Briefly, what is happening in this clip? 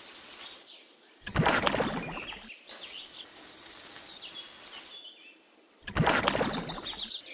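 Farmyard animal sounds: bird chirps and livestock calls.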